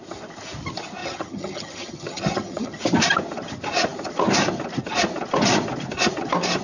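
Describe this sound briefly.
Old Deutz horizontal stationary engine turned over by hand with a few scattered clicks and knocks.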